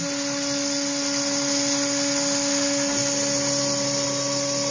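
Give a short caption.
CNC router spindle milling slots into a plastic sheet: a steady machine whine over a high hiss.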